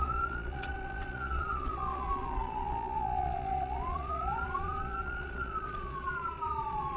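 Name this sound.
police siren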